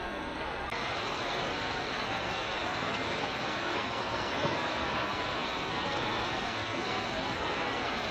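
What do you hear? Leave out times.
Steady rushing of flowing river water, an even hiss with no break.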